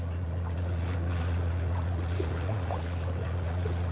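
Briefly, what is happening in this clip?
Narrowboat engine running steadily while under way: a constant low drone over an even rushing noise of wind and water.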